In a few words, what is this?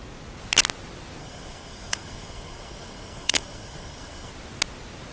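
clicks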